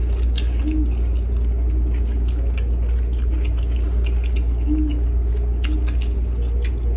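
A person chewing a mouthful of food, with scattered short mouth clicks, over a steady low hum.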